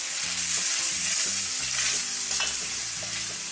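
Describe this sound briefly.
Onion, garlic and ají amarillo paste sizzling in hot oil in a stainless steel pot while being stirred with a wooden spoon.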